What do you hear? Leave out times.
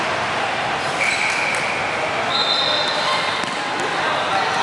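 Youth basketball game in a gym hall: the ball bouncing on the hardwood court under steady spectator chatter, with a few short high squeaks.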